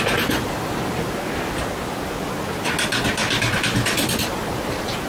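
Small metal bolts being fitted and turned by hand in a brass hinge plate: two runs of rapid light metallic clicking, about ten clicks a second, a short one at the very start and a longer one from about three seconds in.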